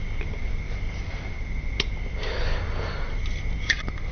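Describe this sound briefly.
A few irregular scrapes and rustles of handling, over a steady drone of insects.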